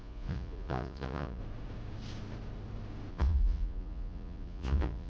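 Glass-door drinks fridge being pulled open by its handle: a sharp thump as the door comes free, the loudest sound, then a second knock about a second and a half later. A steady low hum follows.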